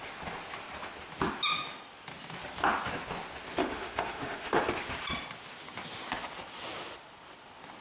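Five-month-old English setter puppy playing with its ball on its back in its bed, making a string of short grumbling 'talking' noises, with two short high squeaks about one and a half and four and a half seconds in.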